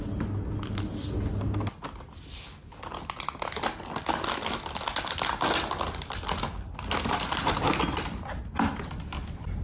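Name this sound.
cooking food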